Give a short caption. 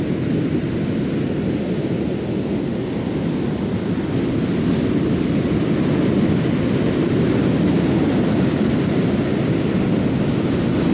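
Wind buffeting the microphone over the sea and surf, a loud steady low rushing noise that swells and eases slightly.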